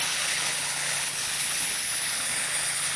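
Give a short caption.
Low-pressure roof-washing rig spraying water onto flat roll roofing: a steady hiss of spray over a steady mechanical hum from the pump.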